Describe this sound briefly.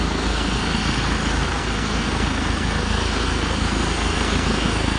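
Airbus H135 (EC135) air ambulance helicopter running on the ground before lift-off.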